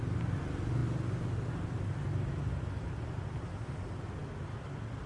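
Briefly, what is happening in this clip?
Steady street traffic noise: a continuous low rumble of passing road vehicles.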